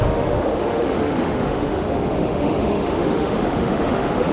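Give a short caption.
Atlantic surf breaking and washing up the beach in a steady rush, with wind buffeting the microphone.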